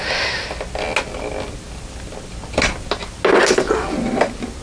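Handling noises on a workbench: a few separate clicks, then a short louder cluster of knocks and rattles near the end as a mains plug is pulled out of a plug-in power meter's socket.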